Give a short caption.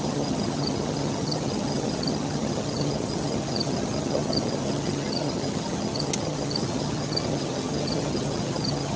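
Night-time outdoor ambience.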